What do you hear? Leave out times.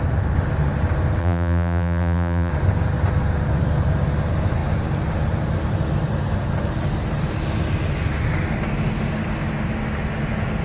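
Bus engine and tyre noise heard from inside the driver's cab at highway cruising speed: a steady low drone.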